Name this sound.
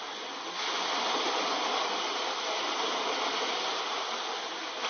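water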